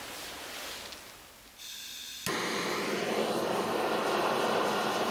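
Handheld gas torch lighting a Swedish torch log: a short hiss of gas, a sharp click of ignition about two seconds in, then the flame running steadily as it is held into the log's centre cut.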